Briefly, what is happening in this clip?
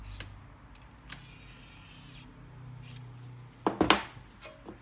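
Handling noise from a laptop's plastic case on a workbench.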